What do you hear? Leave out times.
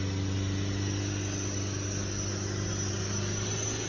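Nissan Patrol Y61 engine running under load while stuck in mud and being pulled out on a tow line. It holds a steady low note that rises and falls a few times as it is revved.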